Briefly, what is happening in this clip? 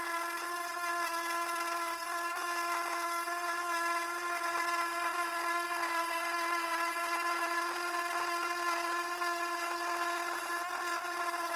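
A corded electric drill clamped to the bench runs steadily with a small abrasive wheel in its chuck.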